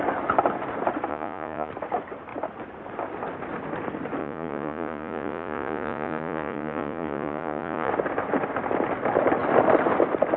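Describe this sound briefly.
Hoofbeats of a team of horses at a run, with the rattle of a horse-drawn stagecoach.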